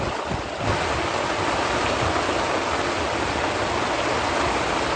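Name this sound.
rain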